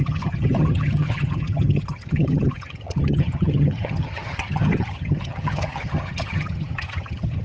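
Irregular low thumps and rustling from a wicker fish basket full of live catfish being handled close to the microphone.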